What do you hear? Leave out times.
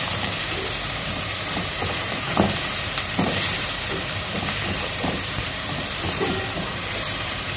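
Chopped garlic, onion and ginger sizzling steadily in hot oil in a metal pot while a spatula stirs them.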